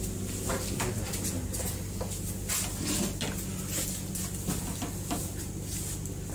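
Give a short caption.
Room tone with a steady low electrical hum, broken by scattered light knocks and rustles of people moving about the room.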